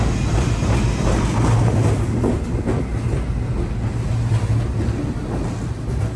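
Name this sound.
subway train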